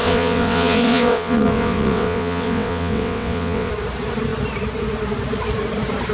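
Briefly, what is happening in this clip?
Honeybee colony in an opened long hive humming steadily. A few light knocks and clicks come from the wooden hive and frames being handled.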